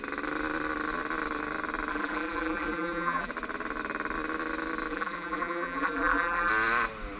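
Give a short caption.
1996 Honda CR250R's 250 cc two-stroke single-cylinder engine revving as it is ridden, heard from the rider's helmet.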